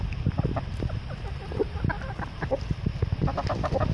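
Several chickens clucking, short calls following one another in quick succession, over a low rumble.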